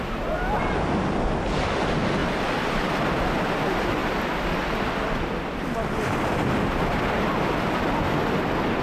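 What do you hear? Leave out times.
Sea waves washing in over a stony shore.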